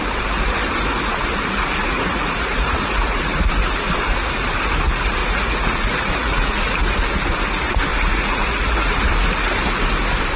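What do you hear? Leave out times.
A small forest stream flowing and trickling steadily, with a low rumble underneath and a few soft thumps.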